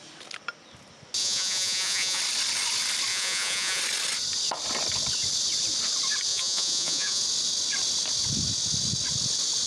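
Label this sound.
insects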